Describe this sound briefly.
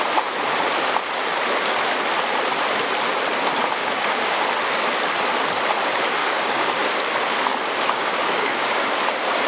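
Shallow mountain creek flowing over cobbles and boulders.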